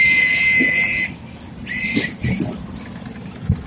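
Skill-game bill acceptor drawing in a banknote: a steady high-pitched whirring for just over a second, a shorter whir about two seconds in, then a low thump near the end.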